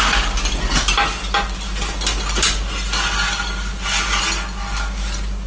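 Light clinks and rattles of the air fryer's removable basket and the chips in it being handled, a few separate clicks among them.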